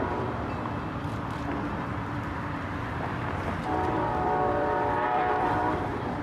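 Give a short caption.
Amtrak train's multi-tone chord horn.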